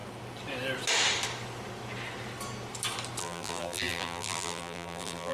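Steel hand tools, vice grips among them, clanking against a small single-cylinder engine: one sharp loud clank with a short ring about half a second in, then a run of lighter metallic clicks and clinks.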